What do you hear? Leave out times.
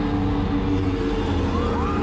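A live rock band's distorted electric guitars, loud and noisy, with squealing feedback tones that bend up, hold and drop off several times over a thick, churning low end.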